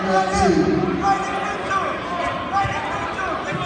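Voices of spectators and coaches calling out, echoing in a gymnasium, with a few dull thumps.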